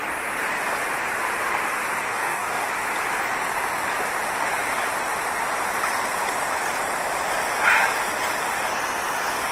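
River water rushing steadily over a low weir and shallow rapids, an even noise with no breaks. About seven and a half seconds in comes one short, louder burst of noise.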